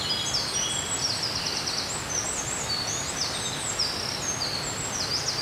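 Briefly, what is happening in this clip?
Steady rush of a waterfall of many thin streams of spring water seeping over a rock face. Over it a small bird sings fast, high twittering phrases in two long spells.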